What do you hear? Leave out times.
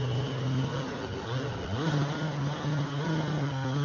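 Gasoline chainsaw running under load while cutting into a huge log. Its engine note repeatedly sags and recovers as the chain bites into the wood.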